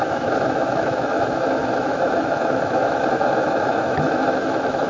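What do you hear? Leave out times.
Steady mechanical hum that does not change.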